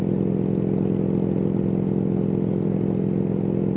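A 1999 BMW R1100RT's boxer-twin engine drones steadily as the bike cruises on the highway, with no change in pitch.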